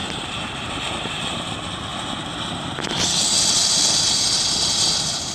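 Large flower pot (anar) fountain firework hissing steadily as it sprays sparks. Two sharp cracks come about two and a half seconds in, after which the hiss turns louder and higher.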